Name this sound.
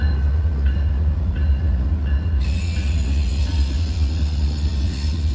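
freight locomotive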